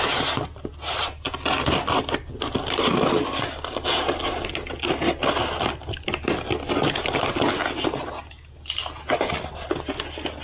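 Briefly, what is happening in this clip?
Packing tape being slit with a utility knife and torn off a small cardboard box, a run of irregular scratching and ripping strokes, with the cardboard flaps scraping as they are pulled open.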